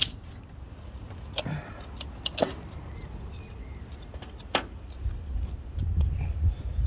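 Scattered clicks and light metal-on-metal rattles of parts and ignition leads being handled and pushed back onto the distributor of a Ford 2.3 V6, with a low rumble near the end.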